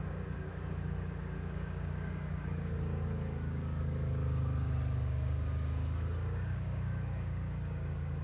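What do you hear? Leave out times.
Side-by-side UTV engine running under load, its pitch rising and falling as it is throttled through deep muddy water, heard from inside the cab.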